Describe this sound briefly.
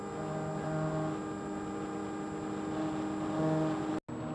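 HobbyKing Bixler RC plane's electric motor and pusher propeller droning at a steady throttle, heard from the onboard camera as a steady hum with several overtones.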